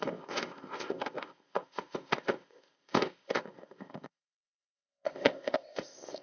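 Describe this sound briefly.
Close handling noise from plastic toys: a run of clicks, knocks and rustles.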